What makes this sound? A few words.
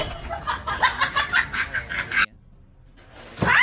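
laughter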